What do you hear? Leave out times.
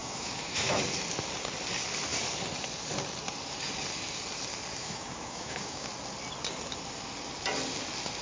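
Eye fillet steaks sizzling steadily on a hot barbecue grill, basted with herb oil, with several brief clicks and scrapes as metal tongs turn them.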